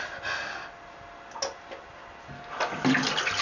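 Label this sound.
water tap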